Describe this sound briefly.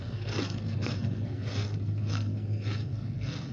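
Someone biting and chewing chunks of ice, a dense run of irregular crackling crunches as the ice breaks between the teeth, over a steady low hum.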